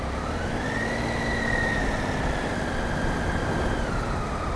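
Triumph Tiger 800's three-cylinder engine through an Arrow exhaust, heard under way. Its note rises about a second in, then holds and eases off slightly. The sound drops out briefly near the end.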